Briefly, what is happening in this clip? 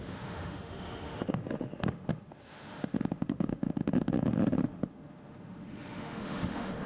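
Distant fireworks.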